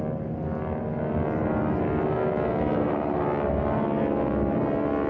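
Single-engine propeller airplane flying overhead. Its engine drone builds about a second or two in, holds loudly, then begins to fade near the end as it passes.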